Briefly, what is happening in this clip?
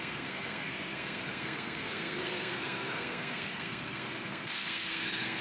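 CNC metal-spinning lathe running, its roller forming a spinning 1/8-inch aluminium blank on the mandrel, a steady machine whir.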